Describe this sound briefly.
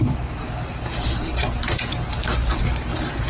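Cardboard phone box and its paper inserts and accessories handled by hand: scattered taps, clicks and rustles.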